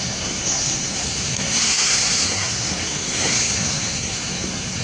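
Steady outdoor background noise like wind on the microphone, with a sharp click about one and a half seconds in and a brief swell in the hiss just after.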